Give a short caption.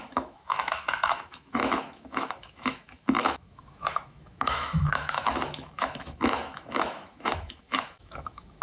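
Close-miked biting and chewing of dry, crispy white clay: repeated sharp crunches and crumbling clicks in clusters, with a few short pauses.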